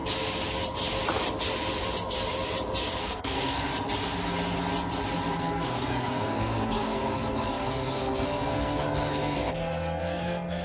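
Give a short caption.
Compressed-air paint spray gun hissing as it sprays.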